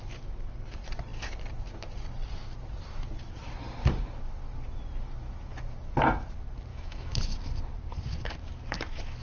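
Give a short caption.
Oracle cards being shuffled and handled, with one card laid down on a cloth-covered table.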